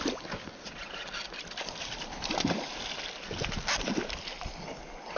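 Steady rush of river current with a few sharp splashes, the loudest about two and a half and three and a half seconds in, as a hooked steelhead thrashes at the surface.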